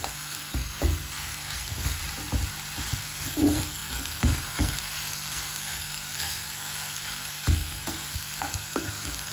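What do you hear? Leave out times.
Red amaranth leaves sizzling with a steady hiss in a kadhai. A spatula stirs and tosses them, with scattered scrapes and knocks against the pan.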